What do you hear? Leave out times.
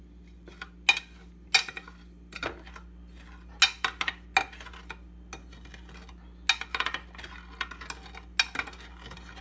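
Metal spoon stirring sugar and water in a glass dish, clinking and scraping against the glass again and again.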